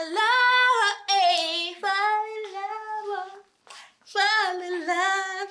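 A woman singing wordless, high-pitched notes unaccompanied, in several held and gliding phrases with a short break about three and a half seconds in.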